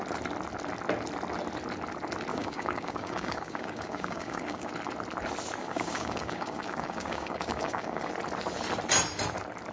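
A pot of squash stewing in coconut milk (ginataang kalabasa) at a rolling boil: a steady mass of fine bubbling and popping. A brief louder noise breaks in about nine seconds in.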